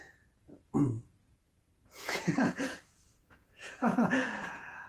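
A man laughing in short breathy bursts: a brief one about a second in, a stronger one in the middle, and a last one near the end that trails off.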